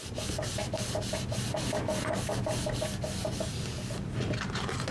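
A hand rubbing quickly back and forth over paper, pressing a freshly glued corrugated cardstock panel down onto a card: a faint, even run of strokes, about six a second, lasting roughly three seconds.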